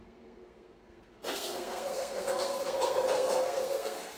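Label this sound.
water pouring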